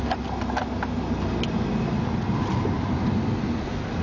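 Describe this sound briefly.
Car engine and road noise heard from inside the cabin while driving.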